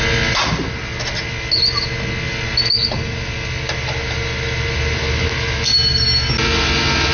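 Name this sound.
machinery hum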